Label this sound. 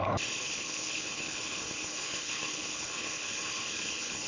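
power tools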